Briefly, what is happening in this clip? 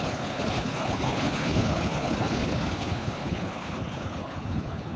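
Ocean surf washing and breaking against rocks.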